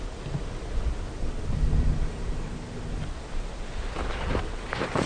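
Wind on the microphone: a low, uneven rumble over a steady hiss of breeze. Near the end, short soft rustling sounds begin.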